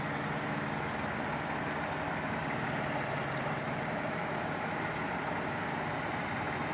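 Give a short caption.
Semi-truck diesel engine running steadily at low revs as the tractor-trailer reverses slowly.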